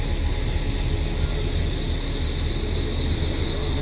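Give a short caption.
Steady outdoor background noise: a low rumble with a steady high-pitched drone over it.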